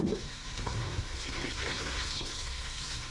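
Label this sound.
deep frying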